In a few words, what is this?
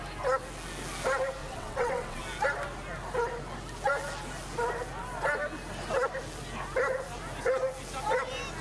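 dog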